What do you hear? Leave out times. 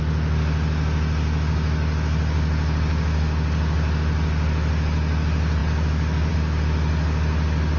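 Combine harvester engine idling steadily with an even low hum, on a New Holland Clayson crawler-track rice combine.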